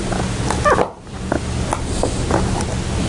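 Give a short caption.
Packaging rustled and crackled by hand as a mug is unwrapped: irregular crackles and clicks.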